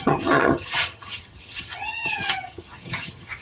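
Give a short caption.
A cat meowing.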